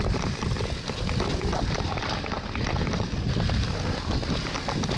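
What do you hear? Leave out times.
Wind buffeting the rider's point-of-view camera microphone during a mountain bike descent, mixed with tyres rolling over a dirt trail and the bike rattling and knocking over bumps.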